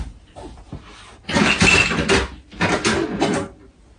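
Off-camera rummaging: a few faint clicks, then two bursts of knocks, clatter and rustling, loudest about two seconds in, as perfume bottles and their packaging are gathered up.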